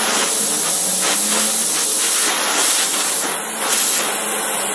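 Gas torch flame hissing steadily as it heats steel parts red-hot for brazing with a filler rod.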